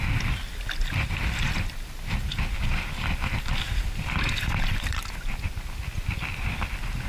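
Water splashing as a hooked carp thrashes at the surface while it is brought in, an irregular run of splashes and knocks, loudest about four and a half seconds in.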